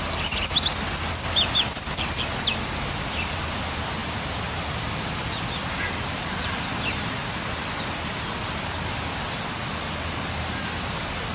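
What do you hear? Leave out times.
A small songbird singing in two bursts of rapid, high chirps and trills.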